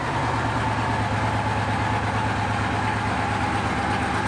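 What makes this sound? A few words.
motorcycle engine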